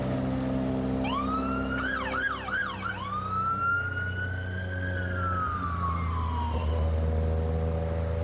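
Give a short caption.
A classic Chevrolet Chevelle passes with its engine running.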